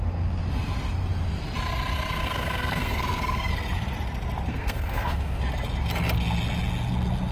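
Electric motor of a Kyosho GT2-e RC car whining as the car drives on asphalt. The high whine starts about one and a half seconds in, holds for a couple of seconds and sinks slightly as it eases off, over a low rumble.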